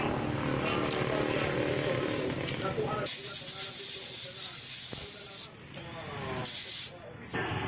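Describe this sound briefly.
Two bursts of hissing from a pressurised spray nozzle at a stripped motorcycle engine.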